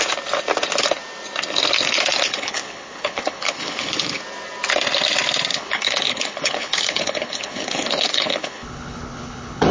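Small metal hardware and tools being handled at a metal tool chest, clinking and rattling in short clusters, loudest about one and a half seconds in and again near the middle.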